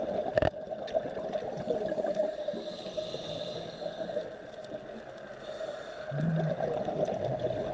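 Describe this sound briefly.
Scuba regulator exhaust bubbles heard underwater through the camera: a gurgling, bubbling rush that swells and eases with each breath.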